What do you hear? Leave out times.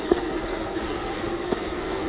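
Canyon mountain bike ridden on a paved road, with a steady rush of tyre and wind noise.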